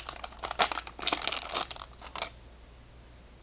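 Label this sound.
foil packaging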